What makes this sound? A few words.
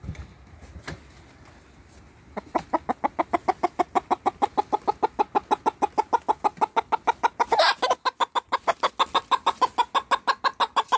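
chicken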